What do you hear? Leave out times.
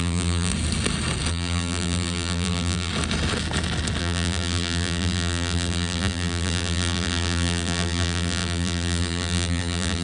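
Stick (shielded metal arc) welding on a steel cylinder.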